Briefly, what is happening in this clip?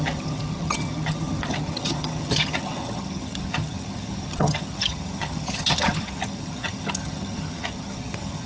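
Kitchen handling sounds.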